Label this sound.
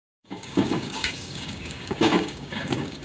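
metal frame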